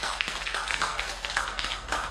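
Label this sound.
applause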